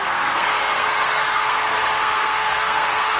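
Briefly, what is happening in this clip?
Electric drill motor on a CNC tube cutter's drill head running steadily at full speed while its twist bit is fed slowly down into steel tube.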